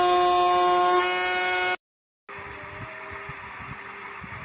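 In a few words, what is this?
blender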